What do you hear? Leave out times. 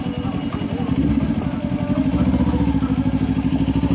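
Sport motorcycle engine under way: revs climbing as it pulls away, a steady run.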